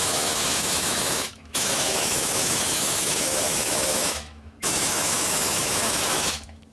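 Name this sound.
air blow gun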